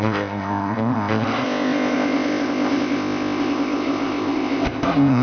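BMW F80 M3's twin-turbo straight-six under full acceleration, heard from inside the cabin, its pitch climbing slowly through the gear. About four and a half seconds in, a quick upshift on the manual gearbox drops the pitch, and it starts climbing again.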